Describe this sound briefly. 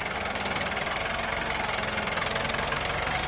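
Massey Ferguson 265 tractor's three-cylinder diesel engine running hard under load, hitched to a heavily loaded trolley, its pitch wavering as the revs rise and fall.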